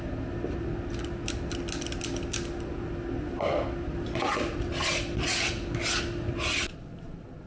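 A spoon scraping banana bread batter out of a mixing bowl and into a muffin tin: a run of scrapes and clinks in the middle, over a steady low hum that stops about six and a half seconds in. A single sharp click near the end.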